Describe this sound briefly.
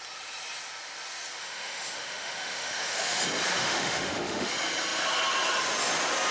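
NJ Transit Arrow III electric multiple-unit commuter train approaching and passing close by, growing steadily louder as it nears.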